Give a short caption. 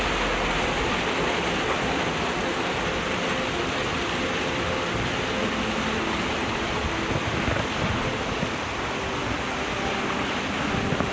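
A rocky mountain stream running over stones and small cascades: a steady rush of water.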